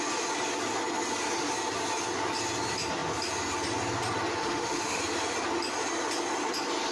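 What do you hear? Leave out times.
Large column drill press running, its bit drilling into a workpiece held on the table: a steady mechanical whir with several held tones.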